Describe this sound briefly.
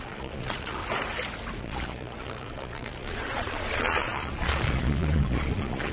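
Wind buffeting the microphone over the rush of sea water along a boat's hull, with louder surges now and then; the strongest.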